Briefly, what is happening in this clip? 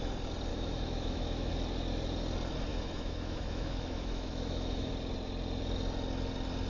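Motorcycle engine running steadily while cruising, with constant wind and road noise.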